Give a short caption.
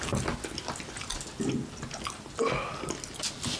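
Fried chicken legs being eaten: scattered wet chewing and mouth smacks, heard as irregular short clicks.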